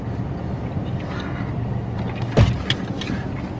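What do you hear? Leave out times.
A man chewing a soft gummy with his mouth closed: faint wet mouth clicks.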